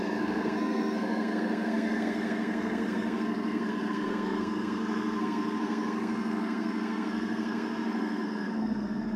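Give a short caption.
Simulated diesel truck engine sound from the Das Mikro TBS Mini sound module of an RC scale Ural 4320, played through the model's small speakers: a steady engine note with no deep bass, whose revs shift a few times.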